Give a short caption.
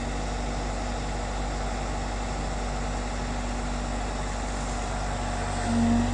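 Bobcat T66 compact track loader's diesel engine running steadily.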